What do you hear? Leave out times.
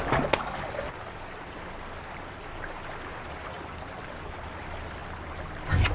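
Steady rush of river current around a boat.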